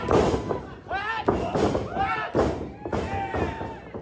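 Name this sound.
wrestling impacts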